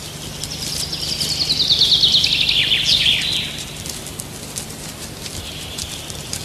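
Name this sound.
songbird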